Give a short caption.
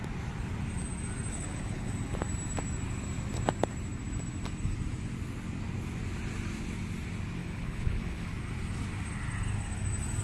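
Steady low rumble of distant road traffic.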